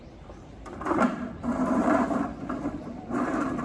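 Hollow red plastic ball scraping and rolling over the concrete floor as a polar bear cub shoves it with its nose and paw. The rumble starts about a second in, with a short break near the end.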